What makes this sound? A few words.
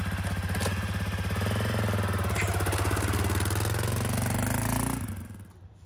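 engine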